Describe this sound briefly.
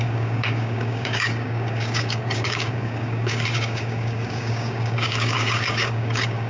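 Metal spoon stirring thick flour-and-water batter in a ceramic bowl, clinking and scraping against the bowl many times at irregular moments, over a steady low hum.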